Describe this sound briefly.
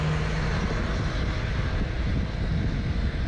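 Car driving through city streets.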